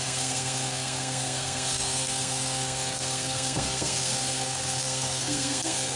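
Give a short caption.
New York strip steaks sizzling steadily in a hot cast iron grill pan, over a steady low hum.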